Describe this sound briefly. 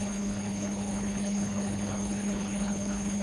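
Steady electrical hum with a faint hiss from the recording setup, unchanging and with no other events.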